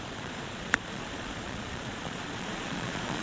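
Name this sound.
golf club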